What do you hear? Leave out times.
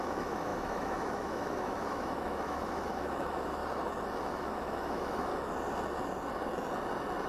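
Handheld butane torch flame hissing steadily as it heats a silver ring to flow wire solder into the seam.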